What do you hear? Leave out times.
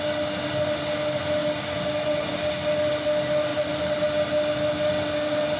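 CNC router spindle running while its bit carves a relief into a wooden board: a steady, unchanging machine whine over the hiss of cutting.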